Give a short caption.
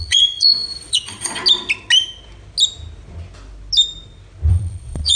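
Male red-rumped parrot chirping.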